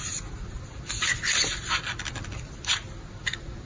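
A few short, faint scratchy rubs of a dry cleaning patch being worked through a Glock pistol's barrel, the longest about a second in.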